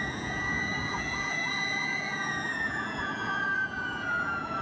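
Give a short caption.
Emergency-vehicle sirens.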